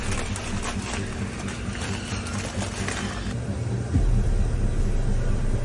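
A steady low hum with light rustling and crackling; about three and a half seconds in, a louder low rumble sets in.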